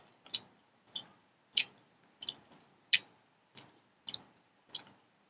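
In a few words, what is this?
clicks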